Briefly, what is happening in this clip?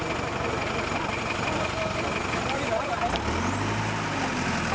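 Heavy road-vehicle engine running at the roadside.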